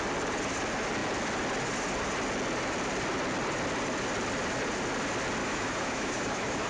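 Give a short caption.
Coastguard helicopter hovering low overhead: very loud, steady rotor and turbine noise with downwash buffeting the microphone.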